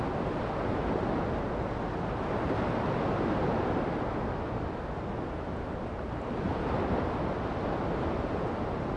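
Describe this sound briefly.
Small ocean waves washing onto a sandy beach.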